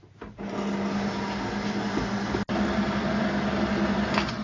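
Electric stand mixer running a short mix of thick blondie batter: a steady motor hum with the flat beater turning in the steel bowl. It starts about half a second in and stops just before the end.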